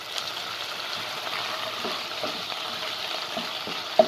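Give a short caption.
Sliced onions and bay leaves frying in hot oil in a non-stick kadai.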